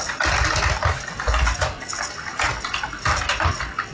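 Typing on a computer keyboard: irregular runs of sharp key clicks as a filename is deleted and typed again.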